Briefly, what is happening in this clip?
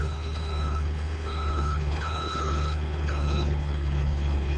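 Bobcat S185 skid-steer loader's diesel engine running steadily while the machine works and drives off.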